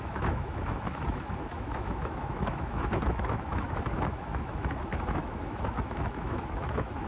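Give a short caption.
Wind rushing and buffeting the microphone in an open-top convertible at highway speed, with road noise and rain underneath.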